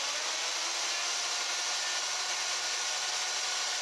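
Makita electric chainsaw running steadily at full speed, its bar cutting into a wooden block.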